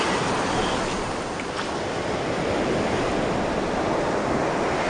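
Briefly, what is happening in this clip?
Ocean surf on the beach: a steady rush of waves breaking and washing in, swelling gently in level.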